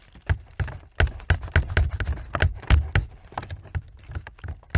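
Irregular clicks, taps and knocks, several a second, from a screwdriver prying and tapping at the plastic clips and aluminium pipes of a car's heater core, with dull low bumps underneath.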